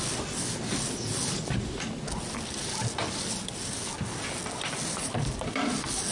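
Paint rollers on long poles spreading glue over OSB roof decking: a soft, uneven rubbing with a few scattered small clicks.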